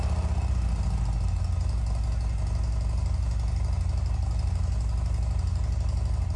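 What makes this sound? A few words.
motorcycle engine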